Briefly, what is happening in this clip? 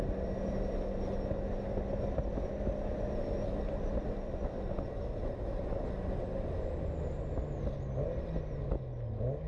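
Race car engine heard from inside the cockpit at speed, the revs climbing slowly and steadily over road and wind noise.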